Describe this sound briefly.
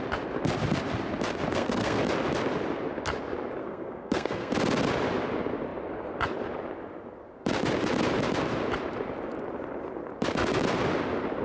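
Fireworks display: aerial shells bursting in rapid succession, a dense unbroken run of bangs and crackling.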